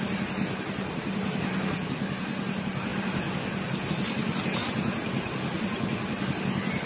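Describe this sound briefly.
Steady outdoor hiss and hum.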